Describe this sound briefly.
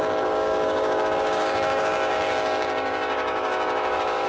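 BNSF diesel-electric freight locomotives passing close with a deep engine rumble and a slowly rising whine.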